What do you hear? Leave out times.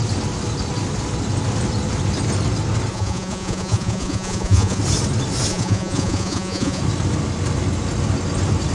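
Vehicle engine and road noise heard from inside a moving vehicle.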